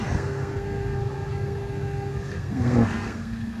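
Velleman Vertex K8400 3D printer giving a faint, steady hum with a few thin whining tones as it prepares to start printing.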